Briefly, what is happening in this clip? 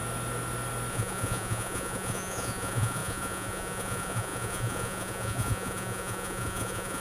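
Steady outdoor background hum over a constant hiss.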